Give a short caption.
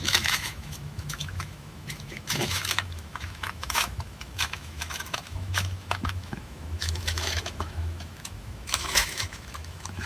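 Small plastic bags of diamond-painting drills being handled: faint, irregular crinkling and rustling in short bursts, with a few light clicks.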